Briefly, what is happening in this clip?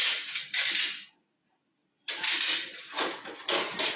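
Irregular bursts of clattering and rustling noise, with dead-silent gaps between them.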